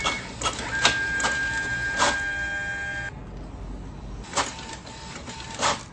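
Brother DCP-T420W ink-tank inkjet printer printing a page: mechanical clicks and whirring as the paper feeds and the print head runs, with a steady whine from about a second in that stops a couple of seconds later.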